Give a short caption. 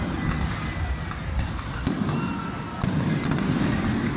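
Fireworks display: a rapid, continuous string of bangs and crackling pops as shells launch and burst, over a steady low rumble.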